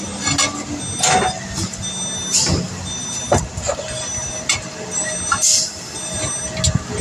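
Steel tire iron clicking and scraping against a motorcycle wheel rim as a new tire's bead is levered on by hand, with a foot pressing the sidewall down: about ten sharp, irregular clicks and knocks over a steady low hum.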